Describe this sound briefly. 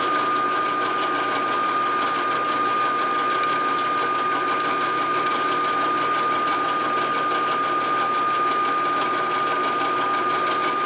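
Vertical milling machine with a spiral cutter boring into an aluminium Harley-Davidson knucklehead crankcase: a steady machining noise with a constant high-pitched tone, unchanging throughout.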